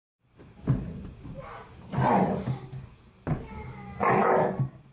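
A German Shepherd puppy and a golden retriever play-fighting, trading barks and growls. There are four loud bursts, in two pairs: a sharp one about a second in, a longer, louder one about two seconds in, then the pattern again about three and a half and four and a half seconds in.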